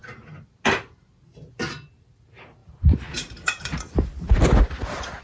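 Handling noise: a series of irregular knocks, bumps and rustles as a phone camera is picked up and moved about, growing busier in the second half.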